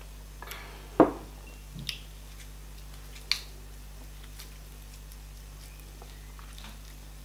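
Close-miked eating sounds: a loud wet mouth smack about half a second in, then a few softer clicks and smacks from chewing, along with the soft squish of fingers working a lump of garri fufu.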